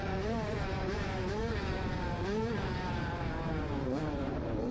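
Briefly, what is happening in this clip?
Motocross dirt bike engine at racing speed, its pitch climbing and dropping repeatedly as the rider works the throttle and shifts gears.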